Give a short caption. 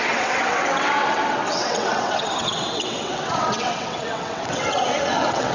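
Basketball game sounds in a large gym: a ball being dribbled under overlapping shouts and calls from players and onlookers, with short high squeaks of sneakers on the court.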